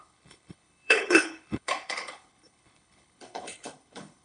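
Clinks and knocks of coffee gear being set down and handled, a Hario V60 dripper going back onto a glass carafe. Two sharp clinks a little over half a second in, two more about a second later, then a run of lighter knocks.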